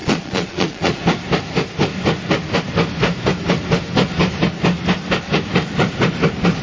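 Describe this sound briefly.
GWR 2-8-0 steam locomotive No. 3863 working hard as it pulls a train of coaches away, its exhaust chuffs quickening steadily as it gathers speed, with steam hissing from the open cylinder drain cocks.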